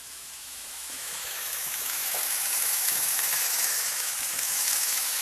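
Smashed beef burger patties sizzling and spitting on a hot plancha griddle in a gas grill, a steady frying hiss that swells louder over the first two seconds and then holds.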